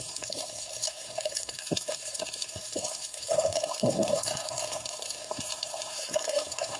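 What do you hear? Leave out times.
Underwater sound: a constant crackle of many small clicks over hiss, with a steady hum underneath.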